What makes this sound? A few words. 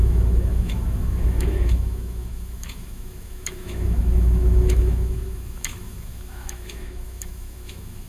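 thermostat keypad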